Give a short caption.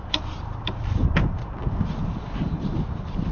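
Hard-shell rooftop tent being closed by hand: fabric walls rustling as they are folded and pushed in, with scattered clicks and knocks from the shell and frame. Wind gusts buffet the microphone several times.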